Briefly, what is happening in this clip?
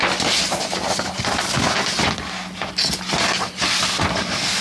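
Paper rustling and crinkling as a plastic model kit's instruction manual is handled and its pages are turned, in irregular bursts with light clicks and taps.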